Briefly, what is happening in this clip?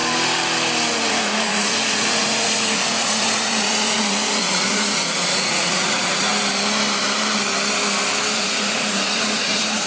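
Pulling tractor's diesel engine running flat out under load as it drags the sled.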